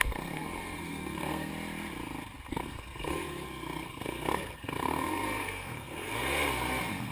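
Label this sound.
dirt bike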